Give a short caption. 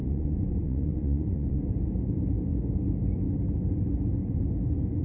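Airbus A320 cabin noise in flight: a steady rumble of the jet engines and airflow over the fuselage, with a low hum, heard from a window seat over the wing.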